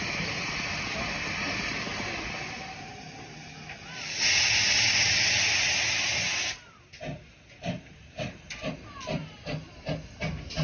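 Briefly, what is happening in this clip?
Steam locomotive hissing steadily.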